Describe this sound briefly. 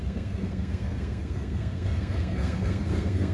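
Freight train's covered hopper cars rolling past close by: steady rumble and clatter of steel wheels on the rails.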